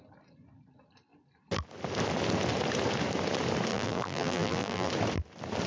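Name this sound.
hail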